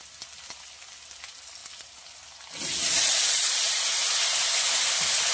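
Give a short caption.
Food frying in a metal wok over a wood fire: a steady sizzle.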